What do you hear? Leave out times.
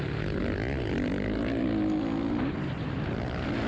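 Motocross bike engines running on the track, the pitch climbing and dropping again and again as the throttle is opened and closed.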